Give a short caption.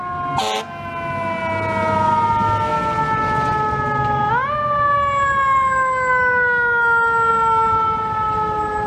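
FDNY fire engine's siren wailing as the truck passes.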